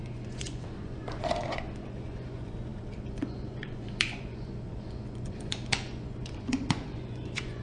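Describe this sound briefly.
Scissors cutting the thin plastic film label of a plastic detergent bottle, and the label crinkling as it is cut and peeled away.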